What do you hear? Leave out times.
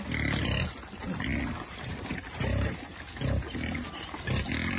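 Pigs and piglets grunting over their feed: short low grunts one after another at uneven intervals, with some higher rasping sounds mixed in.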